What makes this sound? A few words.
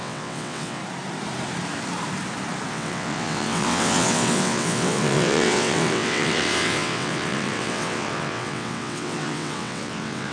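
traffic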